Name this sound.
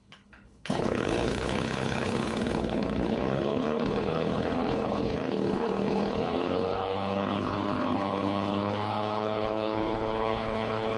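chainsaw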